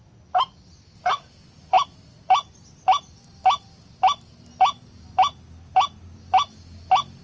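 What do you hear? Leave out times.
White-breasted waterhen calling.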